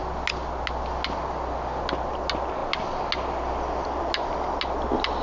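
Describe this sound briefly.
Flint and steel fire-lighting.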